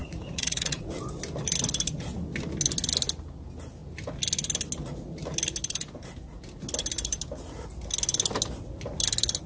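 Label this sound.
ratchet wrench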